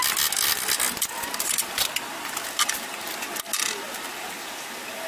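Rapid, irregular metallic clicks and rattles of a wrench and the fittings of the small hydraulic lines being unscrewed from a ZF power-steering rack, in footage that is sped up.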